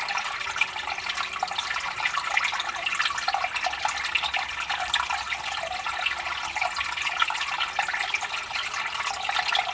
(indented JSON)
{
  "title": "Lihuania, Kirkliai, streamlet",
  "date": "2011-12-16 13:55:00",
  "description": "small brooklet and lumbermen in the distance",
  "latitude": "55.57",
  "longitude": "25.67",
  "altitude": "148",
  "timezone": "Europe/Vilnius"
}